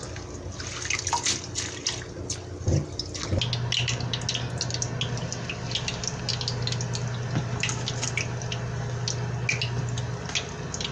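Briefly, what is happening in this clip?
Sweet potato fritters frying in a shallow pan of oil: a continuous sizzle with many small crackles over a steady low hum.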